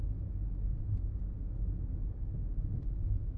berlin, friedrichstraße: taxifahrt - the city, the country & me: taxi ride
the city, the country & me: may 18, 2010
Berlin, Germany, 18 May 2010, ~23:00